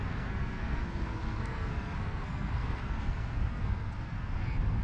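Steady wind and road rumble while riding a Segway Ninebot Max electric scooter, with a faint whine from its hub motor that slowly rises and falls.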